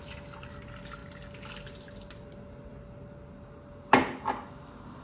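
Hot water poured from a glass mug onto raw meat chunks in a cast-iron pan, quietly splashing and trickling for about the first two seconds. About four seconds in come two sharp knocks, half a second apart.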